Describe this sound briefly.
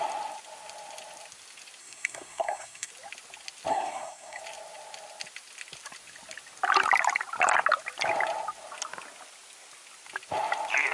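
Muffled underwater sounds heard through a camera housing.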